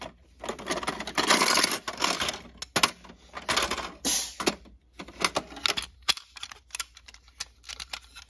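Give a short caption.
A plastic toy ambulance being handled: irregular clicks and clacks of its plastic body and rear doors, with bursts of scraping and rustling against the cardboard box.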